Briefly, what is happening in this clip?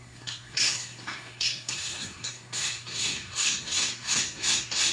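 Metal hand tools clink.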